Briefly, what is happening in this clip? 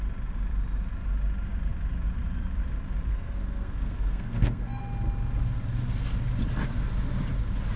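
Steady low vehicle rumble heard from inside a stopped car.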